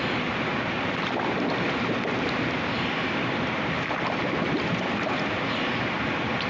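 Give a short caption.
Pool water splashing and sloshing as a swimmer bobs, dunking her head under and coming back up for air in a steady rhythm.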